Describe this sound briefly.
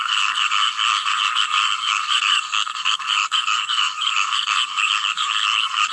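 A dense chorus of many frogs calling at once: rapid pulsed calls overlapping into one continuous, unbroken din.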